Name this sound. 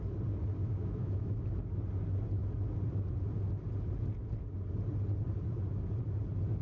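car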